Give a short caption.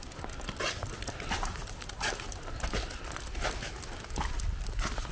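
Footsteps in snow: a string of irregular short crunches and clicks.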